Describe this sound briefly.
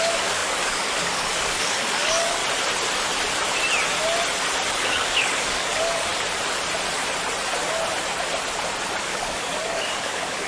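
Steady hissing outdoor background noise.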